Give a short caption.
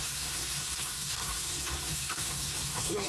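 Potatoes, carrots and mushrooms sizzling in oil in a wok as they are stir-fried with a wooden spoon.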